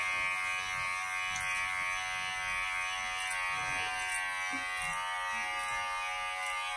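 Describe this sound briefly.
Electric hair clippers running with a steady, even buzz as they trim the hair around a man's ear and sideburn.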